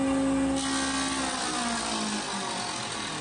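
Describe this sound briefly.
General thickness planer with a 3-phase, 5-horsepower motor, switched off while a board is feeding through: the hum of motor and cutterhead falls steadily in pitch as it coasts down, yet the cutterhead keeps planing.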